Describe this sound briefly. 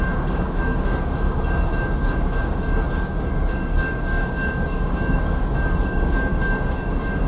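Grade-crossing warning bell ringing steadily as one high tone over a low rumble, with a stopped double-stack freight train blocking the crossing.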